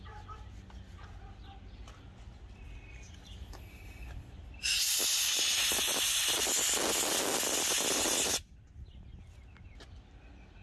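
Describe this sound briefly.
Aerosol can of DeoxIT D5 contact cleaner sprayed through its straw into the knob of a Thermo King APU controller, to clear oxidation from the knob's contacts.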